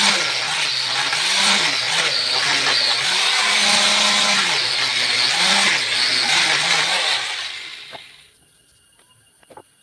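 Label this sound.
electric sander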